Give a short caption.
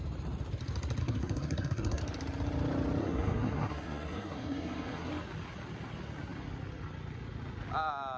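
Royal Enfield Classic 350's single-cylinder engine thumping while under way, with wind noise over the microphone.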